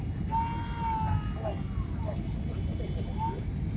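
Steady low rumble of a Boeing 767's cabin noise, from engines and airflow, on final approach. A high-pitched voice sounds for about a second starting half a second in, and briefly again near the end.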